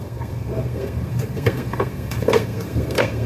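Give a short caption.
Hard plastic base cover of an electric juicer being handled and fitted against its housing: scattered plastic clicks and knocks.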